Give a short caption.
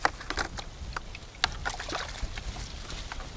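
Water splashing and dripping as fish are tipped from a bucket back into the lake and a wet keepnet is lifted over the bucket: a scattered series of short splashes and drips.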